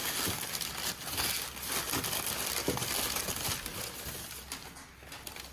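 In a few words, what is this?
packaging wrap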